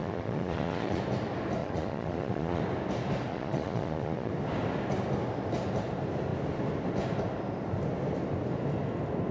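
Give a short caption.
Sotetsu 20000 series electric train accelerating.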